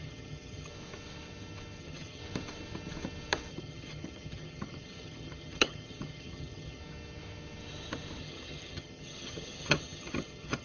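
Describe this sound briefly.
Small screwdriver and fingers working the base-plate screws of a Titanium PowerBook's metal bottom case: scattered sharp clicks and taps.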